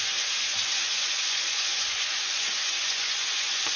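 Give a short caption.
Chicken and onions in fajita seasoning sizzling steadily in a hot cast-iron skillet, a continuous high hiss. A few low knocks come as sliced mushrooms are added to the pan.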